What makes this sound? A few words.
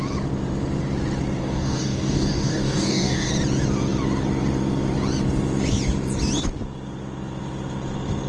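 RC car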